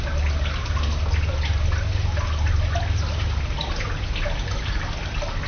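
Water trickling and dripping steadily, with many small irregular drops and a low rumble underneath.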